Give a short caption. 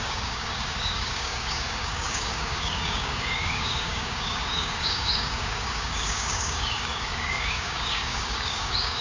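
Steady rain falling.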